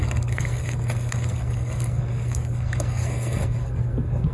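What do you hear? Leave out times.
Blocks of dyed gym chalk being crushed and crumbled by hand in a bowl: soft gritty crunching and crumbling, with scattered sharp snaps as pieces break off. A steady low hum runs underneath.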